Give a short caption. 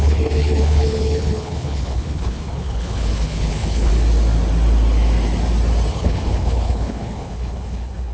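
Class 172 Turbostar diesel multiple unit passing close by along a station platform: its underfloor diesel engines run with a steady low note over wheel-on-rail noise and rushing air. The sound swells as the cars come alongside and eases off as the train draws away.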